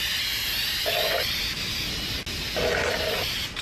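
Aerosol spray paint can spraying a coat onto a truck's bedside panel: a long steady hiss, cut off briefly about halfway through, then a second pass that stops just before the end.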